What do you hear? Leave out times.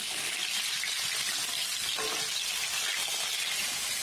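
Climbing perch sizzling as they deep-fry in hot oil in a steel wok, a loud, dense crackling hiss, with occasional scrapes and clicks of a metal spatula and wire skimmer turning the fish.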